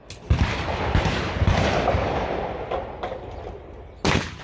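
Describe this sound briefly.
Shotgun shots at clay targets.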